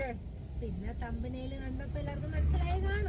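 Conversation inside a moving car over the steady low rumble of road and engine noise, which swells louder for about a second near two and a half seconds in.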